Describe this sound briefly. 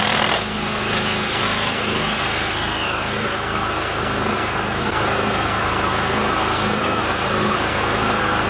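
Biltema G3000 3 kW petrol generator with a four-stroke 7 hp engine running steadily under load while it powers hand tools.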